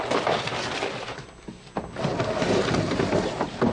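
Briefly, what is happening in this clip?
Scattered knocks and footsteps on a wooden floor.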